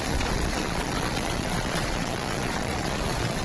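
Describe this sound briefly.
Torrent of muddy floodwater rushing down a street, a steady dense rush of water.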